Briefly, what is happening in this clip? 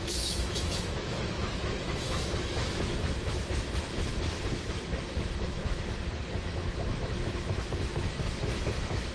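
Freight train tank cars rolling past: a steady rumble of steel wheels on rail with clickety-clack over the rail joints.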